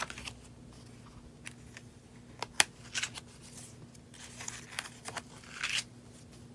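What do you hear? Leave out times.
Pages of a small handmade junk journal made from old calendar paper being turned and handled.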